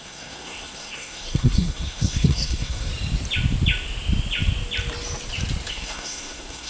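Rainforest ambience: a steady high insect drone with short chirping bird calls, and from about a second in, irregular low rumbles and thumps.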